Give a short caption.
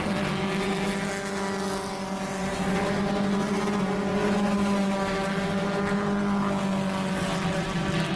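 Four-cylinder stock car engines racing in a pack around a short oval, running hard, with their pitch rising and falling as the cars pass and work through the corners.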